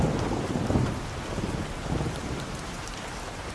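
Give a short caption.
Steady rain falling on a street and on balcony plants, an even hiss. A few brief low rumbles rise out of it.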